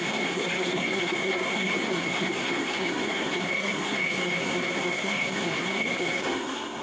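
Electric mixer grinder running steadily with a constant high whine, then winding down and stopping about six seconds in.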